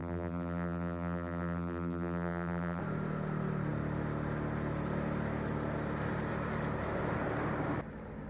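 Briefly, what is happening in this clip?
A motor scooter's engine running steadily as it rides through floodwater, with the water splashing up around its wheels.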